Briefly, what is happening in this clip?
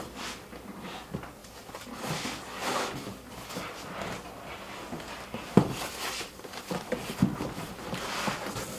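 Unboxing a Ryobi 21-gauge sheet-steel wall cabinet: cardboard flaps scraping and rustling, with irregular knocks from the steel cabinet as it is worked out of the box.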